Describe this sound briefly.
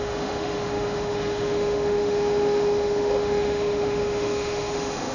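A 2000 mm five-layer cast stretch film machine running: a steady whir and hum of motors and blowers.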